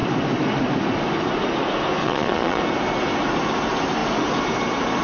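Diesel locomotive idling, a steady drone with no change in level.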